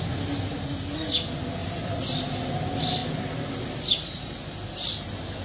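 Small birds chirping: short, sharp downward chirps about once a second, with a couple of lower calls near the end, over a steady low background noise.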